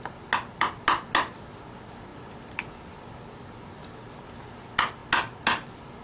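Steel flathead screwdriver clicking against the base of a deer's antler as it pries the hide away: a quick run of four sharp clicks, a faint one, then three more near the end.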